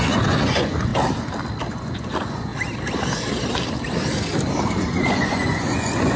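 Large-scale brushless electric RC truck running across loose gravel, its tires crunching and throwing stones, loudest in the first second, then fading and building again near the end.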